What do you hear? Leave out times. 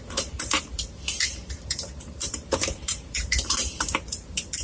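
Hand screwdriver backing screws out of a hard plastic e-bike battery case.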